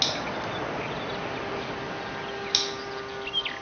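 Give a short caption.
Bonsai scissors snipping Japanese black pine needles.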